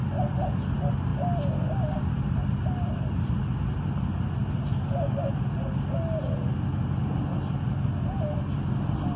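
A bird calling: two runs of short, wavering notes, the first starting about half a second in and the second from a little past the middle, over a steady low background hum.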